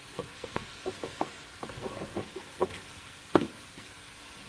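Plastic knocks and taps from a car's air filter housing as the panel air filter is worked loose and pulled out from under the raised cover: a run of small irregular knocks, with one sharper knock about two-thirds of the way in.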